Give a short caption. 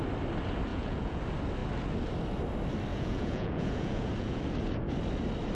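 Steady wind and road noise of a vehicle travelling along a road at speed, with the engine running underneath.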